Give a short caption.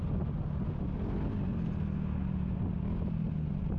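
Yamaha Majesty S scooter's 155 cc single-cylinder engine running under way, heard over road and wind noise.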